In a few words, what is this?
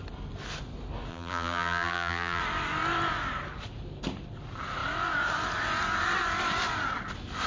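toy truck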